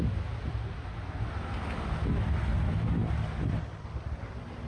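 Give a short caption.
Wind buffeting the microphone with small waves washing onto a sandy beach.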